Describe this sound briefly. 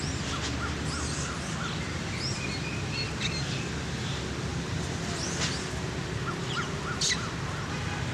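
Small birds chirping and twittering in quick trills over a steady low rumble.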